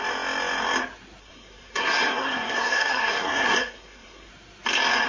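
Common rail injector valve lapping machine's spindle motor spinning at about 2,600 rpm, grinding an injector valve plug against 40-grade lapping paste. It whirs with a steady whine in repeated runs of about two seconds, each followed by a short quieter gap: one run ends about a second in, another follows, and a third starts near the end.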